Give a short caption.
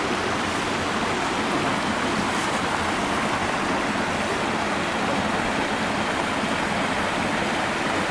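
Steady rushing of a mountain creek as its water cascades over granite boulders.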